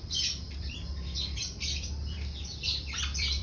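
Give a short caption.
Birds chirping and squawking, a dense run of short, high calls overlapping one another.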